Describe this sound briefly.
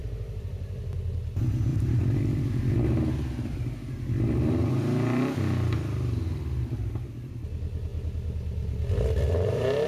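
Subaru WRX turbocharged flat-four engine through an aftermarket catback exhaust.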